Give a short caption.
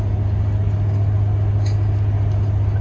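Boat engine running with a loud, steady low drone.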